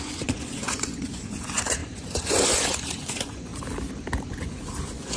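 Crinkling of tissue wrapping paper and scattered light clicks as a leather handbag is handled and opened.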